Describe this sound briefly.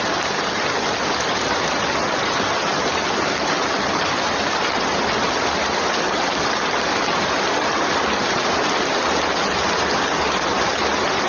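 Steady rain falling: an even, unbroken hiss with no single drops or other sounds standing out.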